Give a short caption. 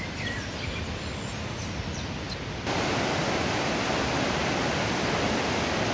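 Several birds chirping and singing over a low, steady rush of water.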